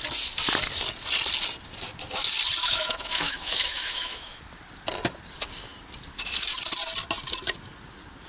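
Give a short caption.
Close handling noise as fishing-pole sections are moved by hand: rustling and scraping in several bursts, with scattered light clicks and taps.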